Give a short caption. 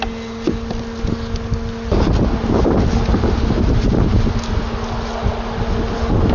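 Honeybees buzzing over an opened hive, a steady low hum.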